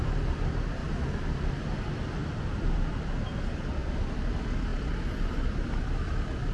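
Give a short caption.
City street ambience: a steady low rumble of road traffic.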